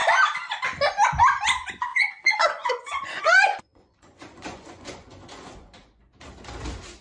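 People laughing and exclaiming loudly, cutting off suddenly after about four seconds. Then fainter rustling with a few soft knocks.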